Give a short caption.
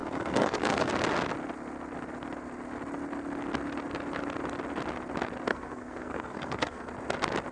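Cruiser motorcycle engine running at road speed under a constant rush of wind across the microphone, its note holding steady with small shifts in pitch.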